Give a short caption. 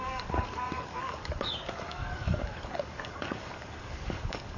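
Chickens clucking, with scattered sharp clicks and knocks of farrier's hand tools on a horse's hoof as a shoe is worked off, and a few low thumps.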